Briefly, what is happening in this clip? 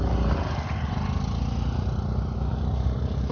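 A small engine idling steadily.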